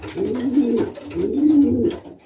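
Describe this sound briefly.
Newly paired racing pigeons courtship-cooing.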